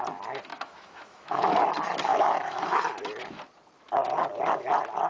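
Two dogs, a flat-coated retriever and a shepherd/retriever/pit mix, growling at each other while play-fighting, with snaps of the jaws. The sound comes in three bouts, with short pauses about one and a half seconds in and about three and a half seconds in.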